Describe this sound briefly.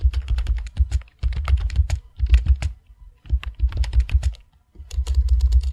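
Typing on a computer keyboard.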